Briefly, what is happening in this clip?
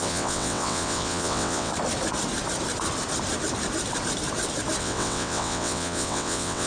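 Hand saw cutting through a fallen willow branch: a steady run of back-and-forth sawing strokes through the wood, with occasional sharper clicks.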